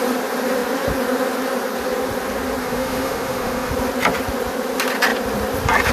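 Honeybees of an opened Caucasian-bee colony buzzing steadily in a dense hum as comb frames are lifted out of the wooden hive. A few light knocks of wood on wood come near the end.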